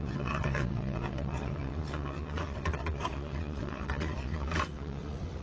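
Steel ladle stirring and scraping in a frying pan of hot oil with ginger-garlic paste and cumin, giving repeated clinks and one sharper knock about four and a half seconds in, over a steady low hum.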